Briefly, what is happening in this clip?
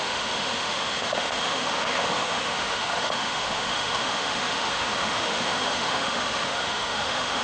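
Land Rover SUV engine idling steadily as the vehicle creeps slowly over rocks.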